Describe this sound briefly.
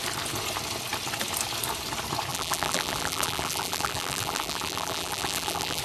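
Soaked corn kernels bubbling at a hard boil in an open stainless pot, a steady crackling hiss. The lid is off to boil away excess water and thicken the corn.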